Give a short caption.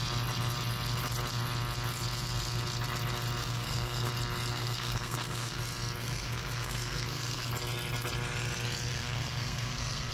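Submerged arc welding tractor running through a weld pass under flux: a steady electrical hum and motor whir with a continuous hiss from the arc buried under the flux.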